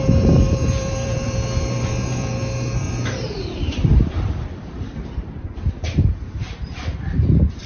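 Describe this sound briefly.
The electric motor and hydraulic pump of a four-post car lift's power unit run steadily, raising the empty runways.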